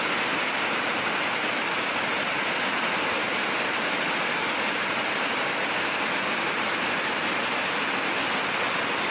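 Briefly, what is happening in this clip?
Waterfall spilling over a broad, stepped rock face: a steady, even noise of falling water. It is running at a weak flow, about as low as it gets after weeks with little rain.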